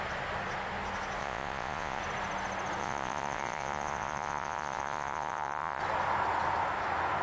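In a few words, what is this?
traffic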